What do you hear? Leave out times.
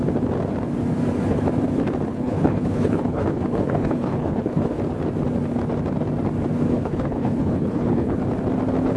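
Ford 460 cubic-inch big-block V8 of a Raider 26 powerboat running steadily at speed, with wind buffeting the microphone.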